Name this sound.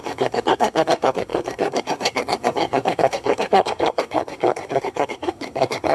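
knife scraping wood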